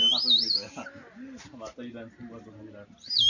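A toy bird whistle blown twice, each burst a high warble wobbling quickly and evenly up and down for about a second, with people talking underneath.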